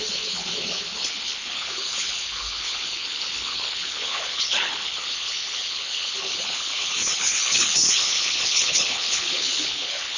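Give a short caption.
Hand-held angle grinder running and grinding a metal frame.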